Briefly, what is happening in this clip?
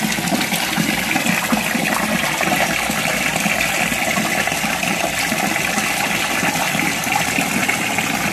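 Small rock waterfall in a fish pond, water splashing steadily into the pool.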